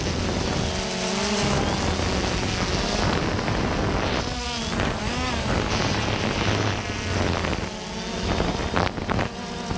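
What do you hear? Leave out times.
DJI Phantom 2 quadcopter's brushless electric motors and propellers buzzing close up, heard from the camera on the aircraft itself. The pitch keeps wavering up and down as the motors speed up and slow down to steer the drone.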